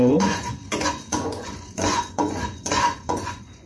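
A spatula scraping and stirring whole cloves and black peppercorns around a dry non-stick kadai: the spices are being dry-roasted without oil. The strokes come about two to three a second and stop near the end.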